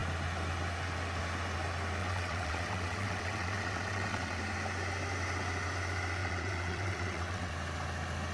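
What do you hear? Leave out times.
Mitsubishi BD2F bulldozer's diesel engine running steadily with a deep hum while the machine works, its note shifting a few times.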